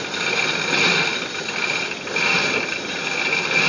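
Steady background hiss with a faint, thin high-pitched whine, swelling softly every second or so.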